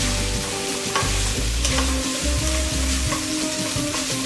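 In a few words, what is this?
frying pan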